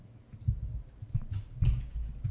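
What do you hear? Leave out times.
Computer keyboard typing: irregular key presses, some landing as dull thumps.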